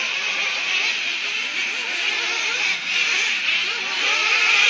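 Several radio-controlled off-road buggies racing on a dirt track, their small motors revving up and down as they run, overlapping.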